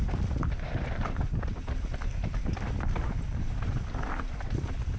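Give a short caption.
Wind buffeting the microphone of a helmet camera on a fast mountain-bike descent of a dirt trail, with tyre noise and frequent clicks and rattles from the bike over the rough ground.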